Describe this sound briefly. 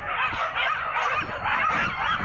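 A pack of hunting dogs barking and yelping in full chase after a wild boar, many voices overlapping without a break.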